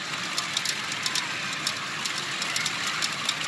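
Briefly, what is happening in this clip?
Pachinko parlour din.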